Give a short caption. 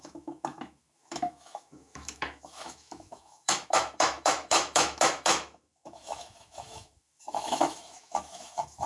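Small metal rivet pins clicking and knocking against the engraved metal caviar dish as they are fitted into its hinges.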